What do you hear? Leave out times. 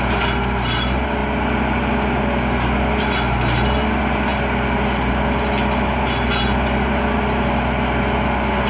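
Diesel engines of rail-mounted track maintenance machines running steadily.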